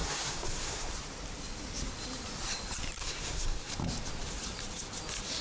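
Paper wrapper of a packaged ice cream cone crinkling and rustling as it is handled, in scattered light crackles and clicks, with a soft low thump about three and a half seconds in.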